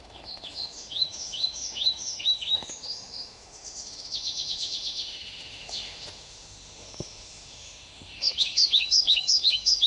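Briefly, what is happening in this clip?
A songbird singing.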